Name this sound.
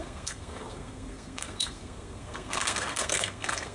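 candy bag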